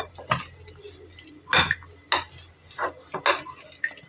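Spoon clicking and scraping against a bowl while stirring a thick semolina, curd and chopped-vegetable batter: a handful of irregular clicks, the loudest near the middle.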